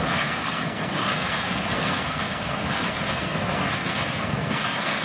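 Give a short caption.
Freight cars of a passing CSX mixed freight train rolling by: a steady rumble of steel wheels on the rails, broken by frequent clacks and bangs.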